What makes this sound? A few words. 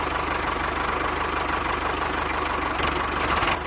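engine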